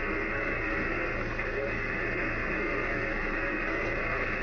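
Steady hiss of 80 m band static from an Icom IC-756PRO receiver tuned to 3.8625 MHz single sideband, with a low steady hum under it.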